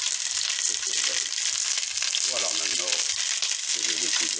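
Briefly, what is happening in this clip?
Chicken thighs frying in hot oil in a stainless steel pot: a steady sizzle with crackles as the skin browns.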